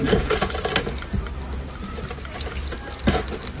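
A starfish's hard, spiny skin crackling and snapping as it is pried apart by hand: a cluster of crackles in the first second and one sharp crack a little after three seconds in.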